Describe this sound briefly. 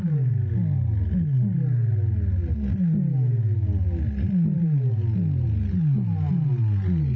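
Bass effect played through a DJ sound box of large speaker stacks and horn speakers.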